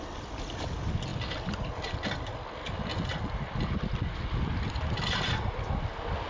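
Wind buffeting the microphone of a handlebar-mounted camera on a moving bicycle: a gusty low rumble with scattered light clicks and rattles, and a brief hiss about five seconds in.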